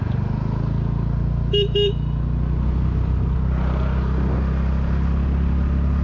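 Motorcycle engine running steadily on the move, with a horn sounding two short beeps close together about two seconds in.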